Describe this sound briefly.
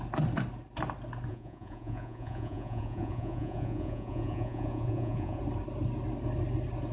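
A steady low mechanical hum.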